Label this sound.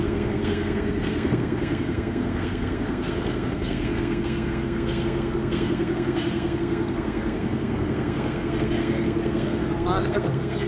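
injection pump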